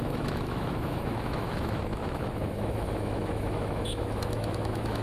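Motorcycle engine running steadily while riding along, with wind rushing over the microphone.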